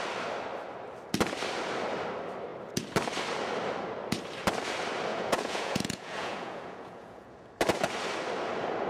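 Consumer aerial fireworks going off: about eight or nine sharp bangs at irregular spacing, with a hissing, crackling rush between them. The hiss fades into a short lull shortly before the end, then two bangs come close together.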